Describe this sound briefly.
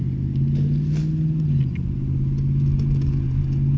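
A motor engine running steadily with a low hum.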